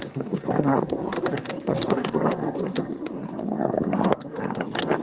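Mountain bike descending a bumpy dirt trail: tyres rumbling over the dirt, with a constant rapid clatter of clicks and knocks as the bike rattles over the bumps.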